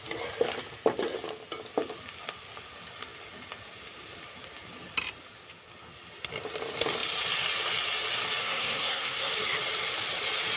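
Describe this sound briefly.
Sliced onions, garlic and dried red chillies frying in oil in an aluminium pot, sizzling lightly.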